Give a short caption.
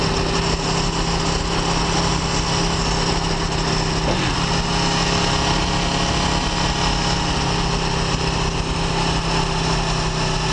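Aprilia Tuono V4 1100 RR's V4 engine running at a steady cruise, heard from on board the moving motorcycle. Its note holds a constant pitch.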